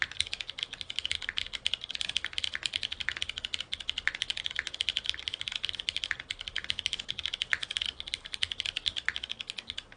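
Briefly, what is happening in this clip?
Mechanical keyboard being typed on steadily and fast: lubed Butter Brown switches and lubed Whipped Cream modifier switches under GMK Striker ABS keycaps, on a half aluminum plate with no sound dampening.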